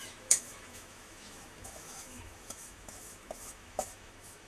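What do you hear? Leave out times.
A spatula scraping the crumbly wheat-flour and jaggery mixture out of a stainless steel pan onto a steel plate, with a few sharp clinks against the steel.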